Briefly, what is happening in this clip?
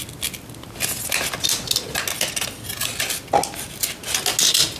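A small paper cup being cut in half with an X-Acto knife and its cut halves handled: faint, scattered crisp crackles and clicks of thin paperboard.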